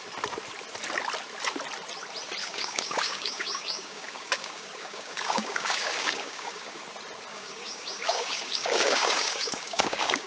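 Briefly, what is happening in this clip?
Legs wading through a shallow stream, water splashing and sloshing in repeated bursts over the steady trickle of running water.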